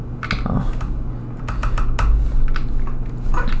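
Computer keyboard typing: irregular key clicks as code is typed.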